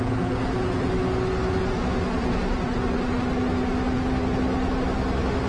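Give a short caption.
MSRTC bus under way, heard from the driver's cab: a steady low engine and road rumble.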